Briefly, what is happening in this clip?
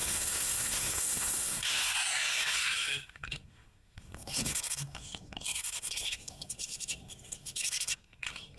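Handheld electric drill running in spells while a wooden spoon blank is pressed against its spinning bit, grinding and rubbing the wood; the motor's whine winds down each time it is let off.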